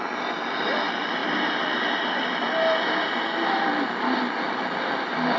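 Shortwave static and hiss from a Yaesu FRG-7 communications receiver tuned to Radio Vanuatu on 9960 kHz. The station's audio comes through only as brief faint fragments of tone under the steady noise, a weak signal at the edge of reception.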